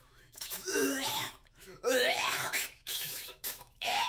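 A girl coughing and gagging in about four harsh bursts, each under a second, after chewing celery.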